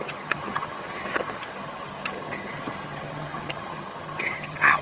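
Steady high-pitched chorus of crickets and other insects, with a few faint ticks and a short rustle near the end.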